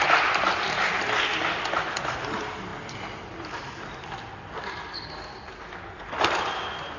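Badminton racket striking a shuttlecock once, a sharp crack about six seconds in, fitting a serve. Before it there is only the low, echoing hubbub of a large sports hall, fading over the first few seconds.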